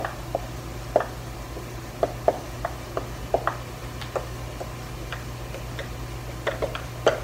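Dry-erase marker writing on a whiteboard: faint, irregular ticks of the tip striking and lifting off the board, a few a second, over a steady low hum.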